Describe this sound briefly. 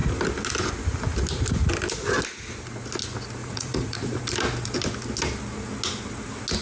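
Scissors snipping through stiff clear plastic packaging, with the plastic crackling: a run of irregular sharp clicks.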